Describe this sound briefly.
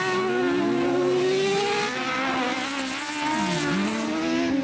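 Twin Suzuki-engined autocross buggy racing flat out on a dirt track, its high-revving engine note climbing and dropping again and again as it goes through gear changes and lifts off for corners.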